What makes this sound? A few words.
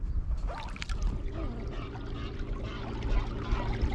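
water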